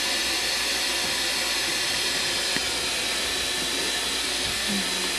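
A steady, even hiss, with a brief faint tone about four and a half seconds in.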